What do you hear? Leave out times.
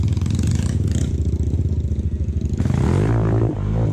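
Snorkeled ATV engine revving as the quad drives through a muddy creek.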